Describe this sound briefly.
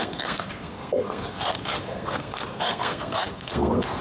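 Sickle blade scraping over the bamboo slats of a handmade fish trap.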